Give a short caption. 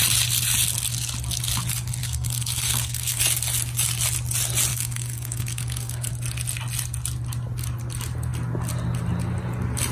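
Rustling of a plush dog toy as a Pomeranian puppy bites, tugs and shakes it.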